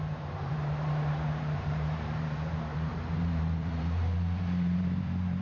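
A motor vehicle's engine running, its low hum stepping up in pitch twice in the second half as it speeds up, over a steady hiss of traffic.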